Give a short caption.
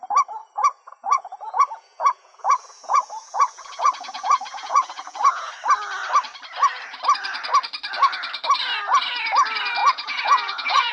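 White-breasted waterhen, female, calling.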